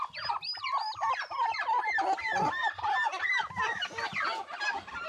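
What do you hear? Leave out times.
A chorus of newly hatched turkey poults peeping rapidly and constantly in the nest.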